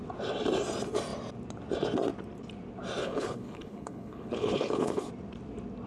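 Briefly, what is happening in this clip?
Close-miked eating of pho: slurping rice noodles and broth off a spoon and chewing.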